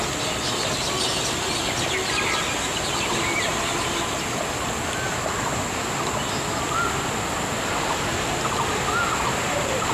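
Rural outdoor ambience: birds calling with short chirps over a steady background hiss and a thin, steady high-pitched tone; the overall level grows slightly louder near the end.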